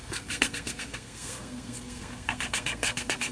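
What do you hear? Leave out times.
Sharpie highlighter scribbling on a paper colouring page: faint, rapid back-and-forth strokes with a few short pauses.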